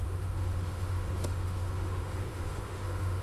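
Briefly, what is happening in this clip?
Honeybee colony wintering in its hive, heard close up from the hole in the inner cover: a steady low hum of the clustered bees with a few faint ticks.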